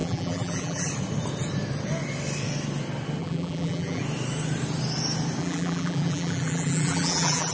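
1/5-scale radio-controlled motorcycle running on the track, its high-pitched motor sound growing louder and peaking near the end as it passes close by.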